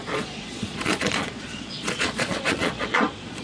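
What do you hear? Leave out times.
Kitchen knife chopping fresh coriander leaves on a cutting board.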